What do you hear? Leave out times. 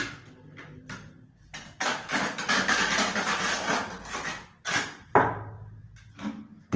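A trowel scrapes cement tile adhesive across the back of a ceramic wall tile, with scattered sharp knocks of tile and tools.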